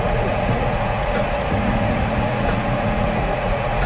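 Steady electrical hum and hiss of background noise, with a few faint clicks about one and a half seconds in.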